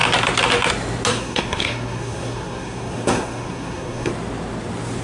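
Light, rapid clicking and tapping as a plastic pitcher of lye water and a wire whisk are handled over a crock pot, thinning after about a second to a few scattered taps, over a low steady hum.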